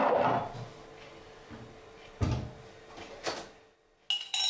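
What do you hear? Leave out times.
Kitchen cupboard door and ceramic mugs being handled, with a drip coffee maker's glass carafe: a string of separate knocks and clinks.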